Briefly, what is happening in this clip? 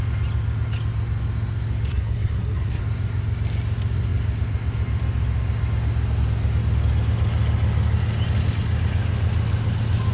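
Diesel locomotive engine running with a steady low rumble.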